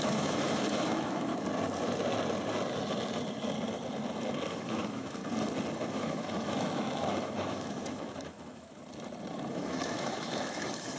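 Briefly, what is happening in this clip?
Hard plastic wheels of a push-handle toddler ride-on car rumbling and rattling as it is pushed over pavement.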